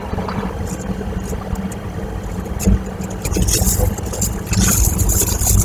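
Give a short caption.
Peregrine falcon scraping and shuffling in the gravel of its nest box.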